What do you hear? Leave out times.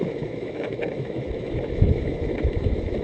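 Wind buffeting the microphone over a steady rushing background.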